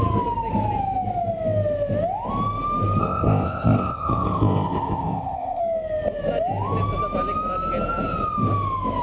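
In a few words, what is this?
siren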